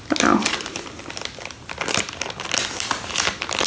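A mailing envelope crinkling and rustling as it is handled and opened, with irregular crackles and a few sharper snaps of the packaging, as the medal and its ribbon are drawn out.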